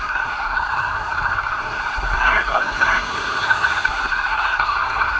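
Police motorbike siren sounding a steady, fast-pulsing tone, with short shouts about two and a half and three seconds in.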